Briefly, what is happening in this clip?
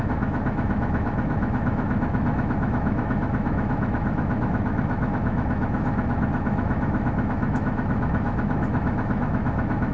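Hino Blue Ribbon City Hybrid bus's diesel engine running at a steady, unchanging pitch, heard from inside the passenger cabin: a low, even drone with no revving.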